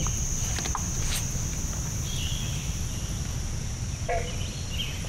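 Steady high-pitched drone of summer insects, with a few faint clicks in the first second and a half.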